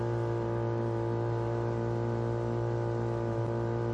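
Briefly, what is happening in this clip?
1947 Johnson TD-20 5 hp two-cylinder two-stroke outboard motor running under way at a steady throttle, its pitch holding constant.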